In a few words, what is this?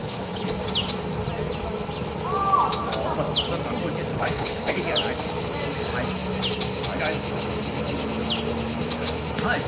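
insects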